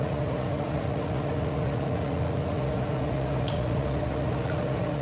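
Steady hum of a running electric appliance motor, with several constant tones. Two faint clicks come about three and a half and four and a half seconds in.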